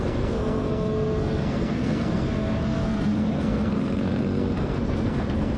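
Suzuki GSX-S 750's inline-four engine running at track speed as the bike slows, heard from an onboard camera over a steady rush of wind noise. The engine note shifts pitch a few times.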